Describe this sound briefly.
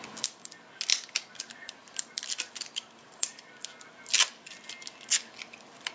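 Small plastic cosmetic packaging being handled.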